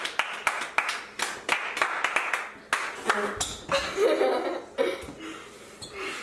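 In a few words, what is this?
clapping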